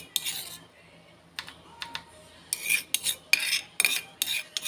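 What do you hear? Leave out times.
Metal spoon scraping and clinking as sambal is spread over a fried gourami on a plate.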